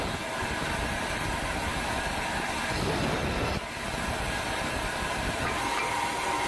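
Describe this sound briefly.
Band saw running and cutting thin wooden spoon blanks: a steady, loud machine noise with the blade's cut through the wood, dipping briefly a few times as one cut ends and the next begins.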